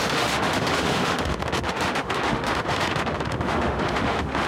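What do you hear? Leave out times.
Wind buffeting the microphone on a moving boat, over the rush of water along the hull and wake. The gusts swell and fade.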